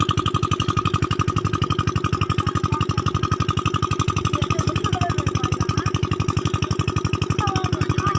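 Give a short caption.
An engine running steadily with a fast, even beat.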